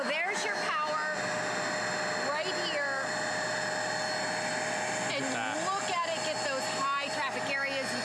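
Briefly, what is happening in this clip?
Hoover Spotless portable carpet spot cleaner running steadily, its motor giving an even whine while the hand tool is worked over carpet. Voices talk over it.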